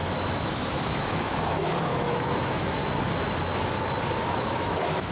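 Steady street traffic noise of vehicles running along a flooded road, with a couple of brief thumps.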